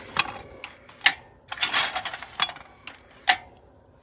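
Atlas AT-150 wobble clay-target trap clicking and knocking as it is repositioned by the wireless remote and throws a clay. There are about six sharp mechanical clicks and knocks, the loudest about a second in and near the end, with a short rush of noise about two seconds in.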